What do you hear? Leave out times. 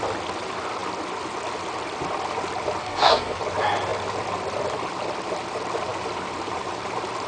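Water running and trickling steadily down a muddy trail rut, broken by a few sharp knocks.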